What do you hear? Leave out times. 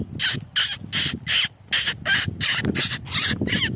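A predator call sounded to lure wolves.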